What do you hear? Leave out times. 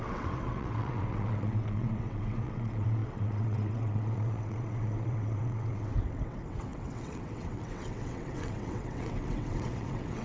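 Road noise from a moving bicycle: a steady rush of wind and tyres.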